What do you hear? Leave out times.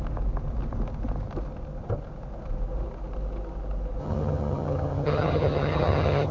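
A car being driven, heard from inside the cabin.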